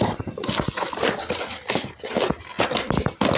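Cardboard box and packaging being handled as a portable radio is pulled out of it: an irregular run of rustles, scrapes and small knocks, busier and louder near the end.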